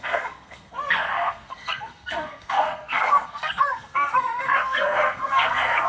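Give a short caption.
A pack of beagles baying continuously, many voices overlapping as they run a swamp rabbit's track.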